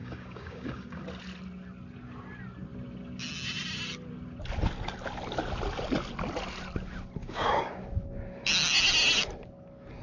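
Hooked lake trout thrashing and splashing at the water's surface as it is reeled up to the boat, in several bursts, the loudest about nine seconds in. A steady low hum runs under the first few seconds.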